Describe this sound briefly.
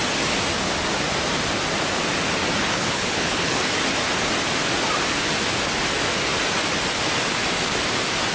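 Steady rushing of running water, an even, unbroken roar that neither rises nor falls.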